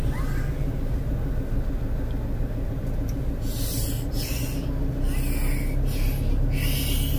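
Low, steady rumble of a car driving on a dirt road, heard from inside the cabin. A few short hisses come in about halfway through.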